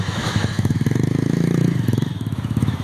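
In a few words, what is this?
engine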